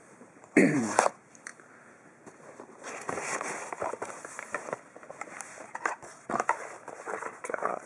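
Cardboard box being handled and opened: a short, loud scrape about a second in, then irregular rustling, taps and crinkling of cardboard and paper.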